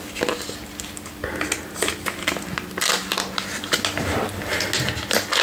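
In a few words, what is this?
plastic bag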